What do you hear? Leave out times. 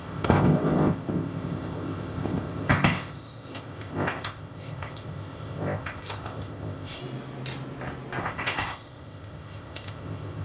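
Cast-iron Volvo turbo exhaust manifold clanking and scraping on a steel welding table as it is shifted into position with pliers, with about eight separate metal knocks spread through, over a steady low hum.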